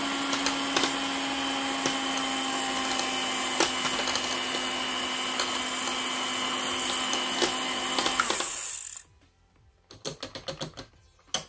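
Electric hand mixer running steadily, its beaters whisking thickening lotion in a plastic jug with occasional clicks against the sides. It switches off about nine seconds in, followed by a few sharp clicks and knocks as the beaters are lifted out of the jug.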